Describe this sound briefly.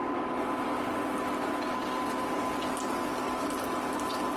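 Two battered chicken breasts just lowered into oil at about 350°F, deep-frying in a carbon-steel wok: a steady bubbling sizzle.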